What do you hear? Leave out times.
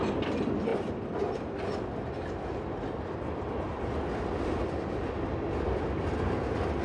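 Freight cars of a long mixed freight train rolling past: centerbeam flatcars, boxcars and a tank car. Their steel wheels make a steady rumble on the rails, with the clickety-clack of wheels over rail joints and a few sharper clacks along the way.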